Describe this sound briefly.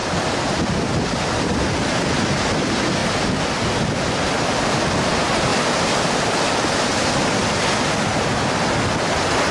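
Baltic Sea surf breaking and washing up a sandy beach: a steady rush of water that swells and eases as each wave comes in. Wind buffets the microphone underneath it.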